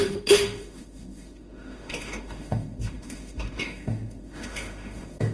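Stainless steel plates clanking: two sharp ringing clanks about half a second apart near the start, then lighter knocks and scrapes as dough is kneaded in a steel plate. Near the end comes another clank as a steel plate is set over the dough as a cover.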